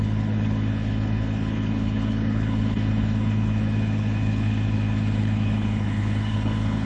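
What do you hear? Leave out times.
Kubota BX2380 sub-compact tractor's three-cylinder diesel engine running steadily.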